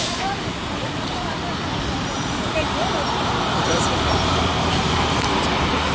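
Low, steady engine rumble of a city bus amid street traffic, growing louder from about four seconds in.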